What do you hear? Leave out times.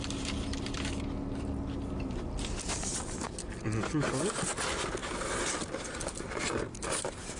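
A foil-and-paper burrito wrapper crinkling while a man chews.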